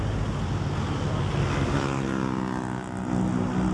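Diesel truck engine running with a steady drone whose pitch sags and recovers a little around the middle.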